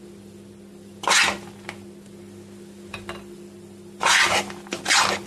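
Crushed walnuts rustling and scraping out of a bowl as they are sprinkled over the dessert: three short scrapes with a few light clicks between them, over a faint steady hum.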